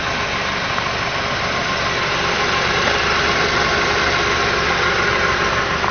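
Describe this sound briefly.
Car engine idling steadily.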